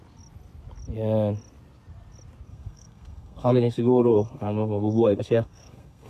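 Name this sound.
voice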